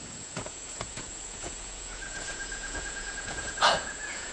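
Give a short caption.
Insects chirring steadily in the background.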